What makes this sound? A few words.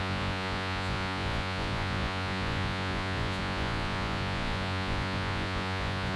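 stream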